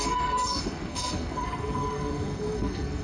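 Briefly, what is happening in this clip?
Great Western Railway train moving slowly along the platform.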